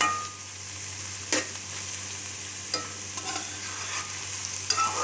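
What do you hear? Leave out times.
Finely diced carrots and onion sizzling steadily as they fry in a little oil in a steel pan. A metal turner stirs them, scraping and clinking against the pan now and then.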